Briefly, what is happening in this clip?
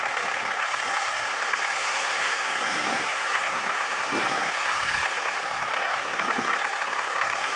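Tractor engine idling steadily, a constant hum over a steady hiss.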